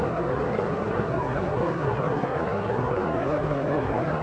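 Steady city street din of traffic and general outdoor noise, even throughout with no distinct events.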